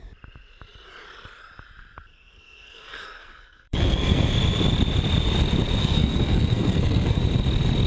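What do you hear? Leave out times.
Electric radio-controlled cars' motors whining high and steady, swelling and fading as the cars speed past, in several short shots.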